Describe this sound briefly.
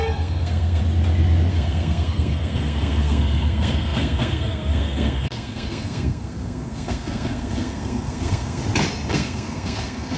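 Train running through a station with a low rumble and wheels clicking over rail joints.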